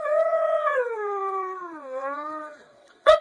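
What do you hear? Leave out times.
Part-husky dog howling.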